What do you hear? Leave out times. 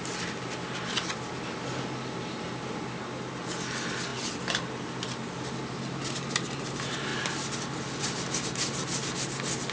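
1992 Donruss baseball cards being thumbed through by hand, card stock rubbing and flicking against card stock.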